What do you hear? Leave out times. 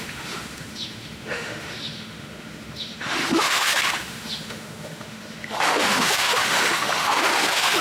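Shallow water sloshing and splashing in several bursts as someone wades and gropes in it by hand for fish.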